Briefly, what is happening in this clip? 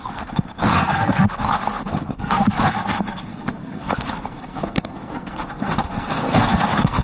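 Fabric rubbing and knocking directly against an action camera's microphone.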